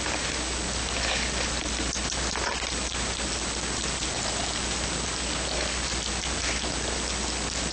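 A kitten chewing cat food: a run of small, wet mouth clicks and smacks, busiest about two to three seconds in.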